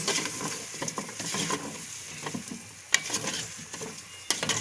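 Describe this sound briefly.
Metal spatula stirring and scraping chicken feet around an aluminium pot, with clinks and knocks against the pot wall. Under it the feet sizzle as they fry in soy sauce.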